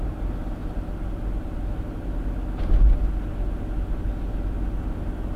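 Car driving at speed, heard from inside the cabin by a dashcam: steady low road and engine rumble. About two and a half seconds in, a single sharp thump as the car goes over a bump in the road, briefly louder.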